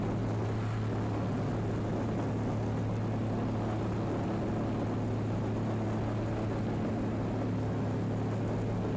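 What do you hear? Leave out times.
Small airplane's propeller engines droning steadily at climb power just after takeoff, heard inside the cabin: a loud, constant low hum with a few overtones above it.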